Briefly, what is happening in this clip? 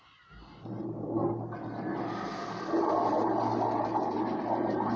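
Flushometer valve on a vintage "Standard" Expello urinal flushing.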